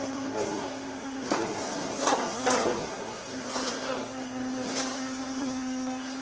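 Volvo EC750EHR high-reach demolition excavator running with a steady hum while its attachment tears at brick and timber. About five sharp, irregular cracks and knocks of breaking and falling debris sound in the first five seconds.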